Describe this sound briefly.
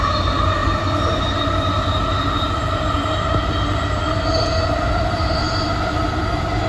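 AirTrain JFK people-mover car (Bombardier ART with linear induction motors) running on its elevated guideway, heard from inside the car. A steady low rumble of wheels on rail sits under several whining tones that slowly rise in pitch as the train gathers speed.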